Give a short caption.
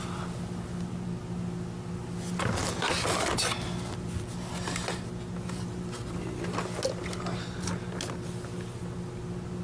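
Hands handling the plastic housing and parts of a disassembled carpet cleaner.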